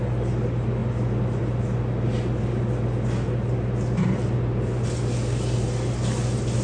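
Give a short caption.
A kitchen knife scraping over the skin of a whole raw salmon in short strokes, over a steady low hum.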